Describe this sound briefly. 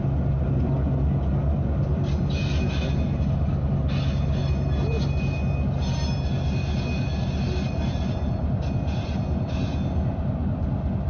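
Diesel locomotives, an EMD RS1325 switcher with an F-unit, running slowly through a yard: a steady diesel engine drone.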